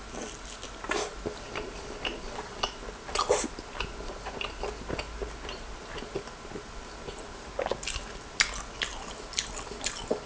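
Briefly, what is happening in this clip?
Chewing and biting into soy-garlic-glazed fried chicken: many short crisp crackles and clicks of the crust between the teeth.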